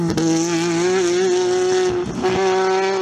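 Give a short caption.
Lancia Stratos rally car's Ferrari Dino V6 accelerating hard away from a corner.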